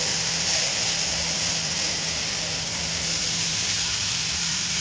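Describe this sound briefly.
Potato and carrot strips sizzling steadily in hot oil in a wok, with a low steady hum underneath.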